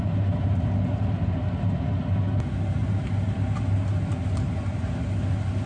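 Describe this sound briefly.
Spaghetti bubbling in a frying pan on a gas burner: a steady low rumble and sizzle, with a few light clinks of a utensil against the pan.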